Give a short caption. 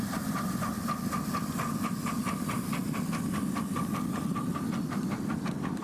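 Ride-on miniature steam locomotive and its cars passing: a steady hiss and a thin high whine, with rapid, even clicking of the wheels on the track.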